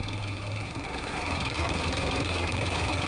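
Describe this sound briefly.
Diesel engines of a JCB 3DX backhoe loader and a Sonalika DI 60 tractor running steadily.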